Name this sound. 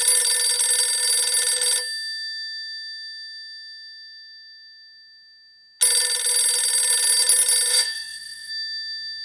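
telephone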